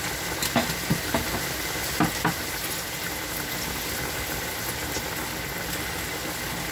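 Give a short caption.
Chicken pieces and chopped onion sizzling steadily in oil in a stainless steel pot.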